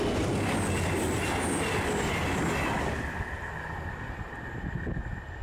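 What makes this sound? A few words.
train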